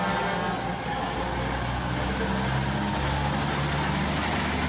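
A large truck's engine running as it passes close by, pulling a lit parade float. It is a low, steady drone that rises slightly in pitch partway through.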